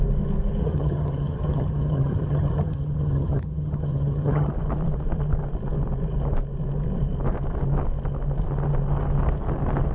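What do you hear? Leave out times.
Bicycle riding along a paved path, heard through a handlebar-mounted camera: steady rumble from the tyres, with many small rattles and knocks from bumps and a little wind on the microphone.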